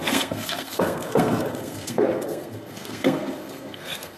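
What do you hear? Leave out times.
A chisel paring a green timber tenon, in rapid shaving strokes, to ease a joint that is a little too tight.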